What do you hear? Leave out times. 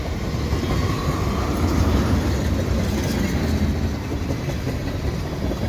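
A freight train's cars rolling past close by, the steel wheels rumbling on the rails. Faint high wheel squeal comes and goes.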